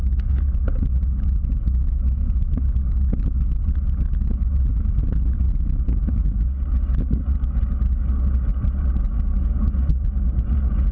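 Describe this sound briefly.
Steady low rumble of wind buffeting the microphone and tyres rolling on asphalt, picked up by a GoPro mounted on a moving bicycle, with a few light clicks of the bike and mount rattling.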